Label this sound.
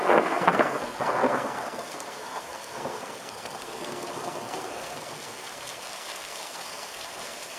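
thunderstorm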